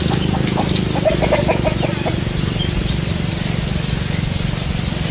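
A short run of quick, chirping animal calls about a second in, over a steady low hum.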